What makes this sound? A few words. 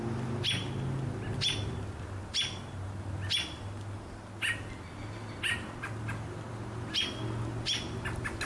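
robin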